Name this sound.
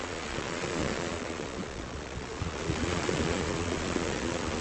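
ocean waves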